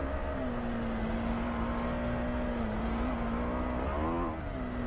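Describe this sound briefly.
Motorcycle engine running under way with low wind and road rumble.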